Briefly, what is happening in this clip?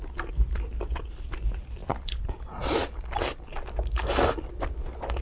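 A person eating saucy black bean noodles close to the microphone: wet slurping and chewing.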